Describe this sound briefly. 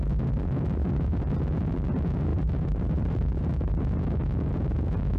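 Boeing 737-800's CFM56 jet engines heard from inside the cabin.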